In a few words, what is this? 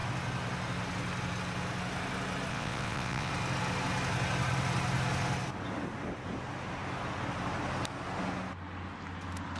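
car engine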